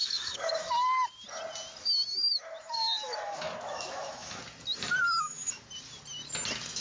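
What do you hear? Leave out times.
A pack of foxhounds whining and yelping together, many calls overlapping, some of them sliding down in pitch.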